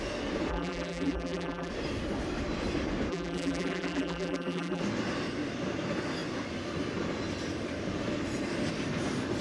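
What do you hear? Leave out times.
Intermodal freight train cars rolling past, a steady rumble of steel wheels on rail with repeated clickety-clack over the rail joints.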